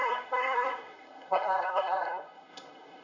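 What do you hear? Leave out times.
Simulated truck horn sounds from a Tamiya MFC-03 multi-function sound unit's speaker. About six separate blasts of different pitches and lengths, one a quick double and one long, over a steady low hum.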